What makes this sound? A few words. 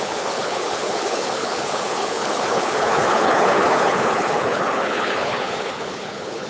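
ocean waves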